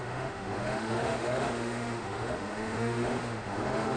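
Two-stroke scooter engines at riding speed: one steady drone underneath, and over it engine revs that rise and fall again and again as a Yamaha Aerox is held up in a wheelie alongside.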